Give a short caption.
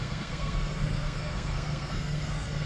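Home-built 3D printer at work on a fine-layer print, its stepper motors and cooling fan humming steadily.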